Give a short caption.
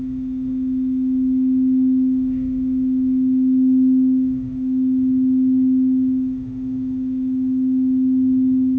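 A singing bowl rubbed around its rim with a mallet, giving one steady, nearly pure low tone that pulses slowly in loudness.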